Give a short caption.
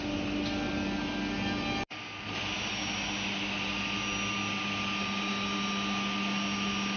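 Rensolin automatic edge banding machine running: a steady motor hum over a steady hiss.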